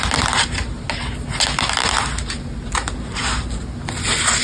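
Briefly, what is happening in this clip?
Long acrylic nails tapping and scratching lightly on a glossy magazine cover, in scattered soft clicks.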